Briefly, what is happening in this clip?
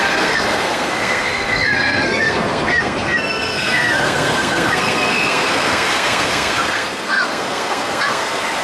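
Steady rushing outdoor noise with many birds calling over it.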